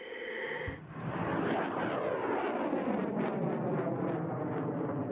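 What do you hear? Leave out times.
Solid-propellant rocket motor igniting at liftoff.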